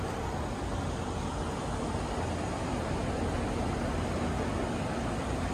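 Steady outdoor noise with a heavy low rumble and no distinct events, getting slightly louder toward the end.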